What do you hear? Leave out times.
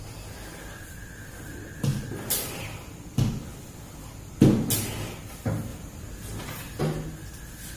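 Screen-printing frame and squeegee being worked on a print table.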